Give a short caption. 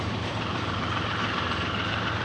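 A BNSF mixed freight train's cars rolling past.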